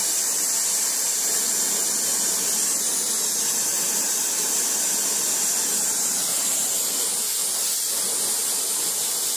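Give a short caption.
Oxygen-propane brazing torch flame running as a steady loud hiss while it heats a copper pipe joint to a cherry-red glow for brazing.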